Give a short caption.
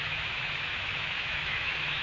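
Heavy rain falling on the white-tailed eagles' nest and the surrounding forest, a steady hiss picked up by the nest webcam's microphone, with a low hum underneath. A few faint short chirps show through the hiss.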